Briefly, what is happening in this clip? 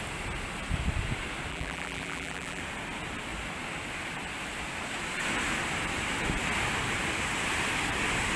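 Heavy ocean surf breaking over volcanic rocks.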